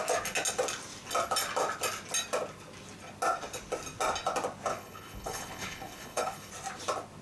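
A whippet eating from a stainless steel food bowl: a run of quick metal clinks and rattles as the bowl is knocked about, thinning out near the end.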